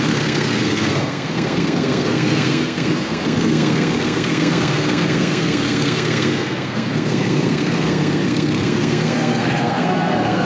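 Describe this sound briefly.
Motorcycle engine running hard as the bike circles the vertical wooden wall of death.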